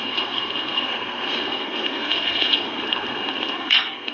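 A steel spoon stirring and scraping a dry gram-flour and semolina mix in a steel bowl, with one sharp clink of the spoon against the bowl about three and a half seconds in.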